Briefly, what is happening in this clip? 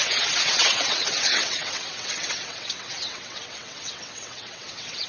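Outdoor field ambience.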